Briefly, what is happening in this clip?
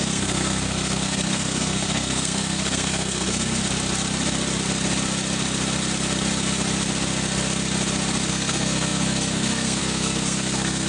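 Small single-cylinder gasoline engine running steadily, driving the pump of a mist-spraying machine, just after starting.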